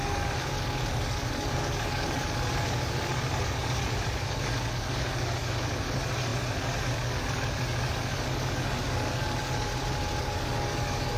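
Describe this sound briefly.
Steyr 964 Turbo tractor's turbo diesel engine running steadily with a low drone, heard from inside the cab while it drives a twin-rotor hay rake. A faint whine rides over it, shifting in pitch part way through.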